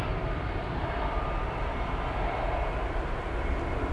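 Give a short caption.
Airliner's jet engines as it passes.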